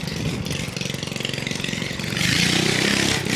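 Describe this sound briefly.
Pro-stock racing lawn tractor's 13.5 hp Briggs & Stratton engine running hard as it drives around, its pitch rising and falling again and again with the throttle.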